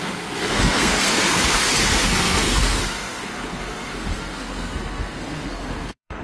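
Big sea waves crashing against a seawall and sending spray and water rushing over the paved promenade. The rushing noise swells loudest about half a second in, holds for two seconds and then eases back, with a brief dropout near the end.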